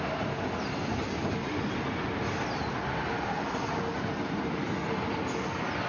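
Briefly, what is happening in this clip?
State Railway of Thailand passenger coaches rolling past close by: a loud, steady rumble of wheels on rails, with a few brief high wheel squeals.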